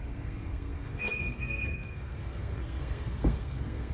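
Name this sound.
car alarm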